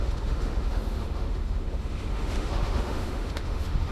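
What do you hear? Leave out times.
Wind rumbling on the microphone over small bay waves lapping against the rocky shore.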